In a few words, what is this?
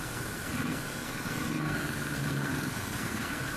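motorcycle engine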